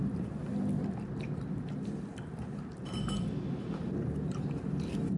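A person chewing a mouthful of salmon poke, with a few light clicks of a plastic fork against a ceramic bowl.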